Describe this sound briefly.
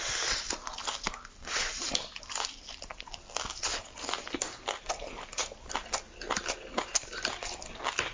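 Close-miked biting and chewing of grilled meat pulled off wooden skewers: a dense, irregular run of sharp clicks and crunches.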